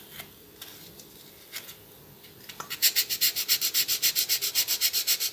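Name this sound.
rubbing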